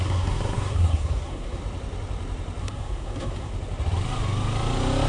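Motorcycle engine running at low revs in slow traffic, then revving up with a rising pitch as it accelerates about three and a half seconds in.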